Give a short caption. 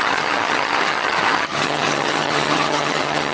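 1988 HayBuster H1100 tub grinder running off a tractor's 1000 PTO: a loud, steady mechanical noise of engine and machinery.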